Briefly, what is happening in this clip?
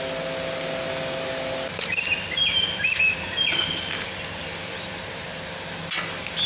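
Sharp clicks and taps as a mosquito coil is separated and set on its metal holder on a metal camp table, with birds chirping and a steady high insect whine.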